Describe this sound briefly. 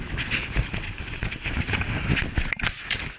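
Rough scraping and crackling of a sled sliding over snow, with snow rubbing against the camera.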